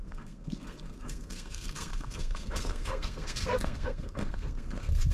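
An Australian shepherd moves close to the microphone while footsteps crunch on dry leaves and rocky ground in a string of quick crackles. A loud low rumble comes in near the end.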